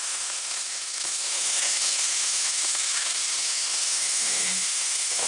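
Steak searing in hot olive oil in a pan: a loud, steady sizzle that swells about one and a half seconds in, as the steak is turned onto its unseared side.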